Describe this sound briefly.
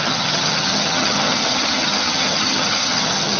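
Air Tractor AT-602 agricultural plane's PT6A turboprop engine running steadily on the ground with the propeller turning: a high, even turbine whine over a low propeller hum, unchanging throughout.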